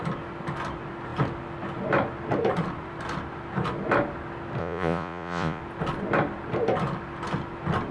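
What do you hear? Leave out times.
Consew industrial sewing machine stitching slowly through a thick leather and cobra-skin belt.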